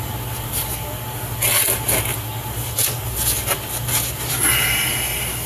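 Paper paint strainer rustling as it is handled and fitted into a plastic mixing cup, with a few sharp clicks and taps, the loudest about two seconds in, over a steady low hum.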